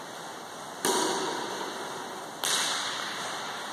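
Badminton racket striking a shuttlecock twice, about a second in and again about a second and a half later, each a sharp crack with a fading echo, over a steady hiss.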